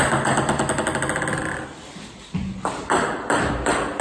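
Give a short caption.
Plastic table tennis balls bouncing over and over on the table and floor: runs of quick sharp clicks that fade as the balls come to rest, with short pauses between runs.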